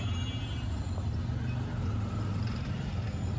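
Steady low rumble of street traffic, like a motor vehicle running close by. A high steady ringing tone fades out within the first second.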